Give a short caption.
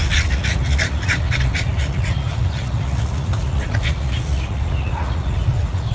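Puppies heard faintly, with soft dog panting and light rustling over a steady low rumble.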